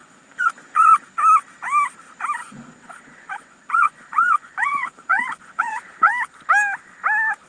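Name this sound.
puppy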